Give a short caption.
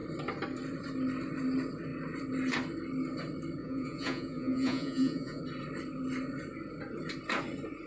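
JCB 3DX backhoe loader digging: its diesel engine and hydraulics run with a steady hum, broken by a few sharp knocks and clanks from the bucket and clods of soil.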